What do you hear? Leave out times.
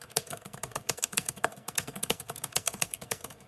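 Typewriter keys clacking in a fast, steady run of typing, with a few short pauses.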